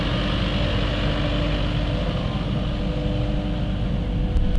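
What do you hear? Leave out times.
Kubota tracked excavator's diesel engine running steadily, with a steady whine, while the boom and bucket are worked. A few louder clunks come from the moving machine.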